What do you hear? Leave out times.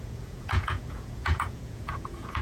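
Keys of a Wombat Coleus mechanical keyboard pressed a few at a time, giving quiet, sharp clicks in irregular small clusters rather than steady typing.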